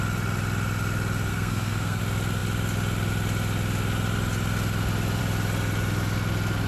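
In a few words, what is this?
lawn tractor engine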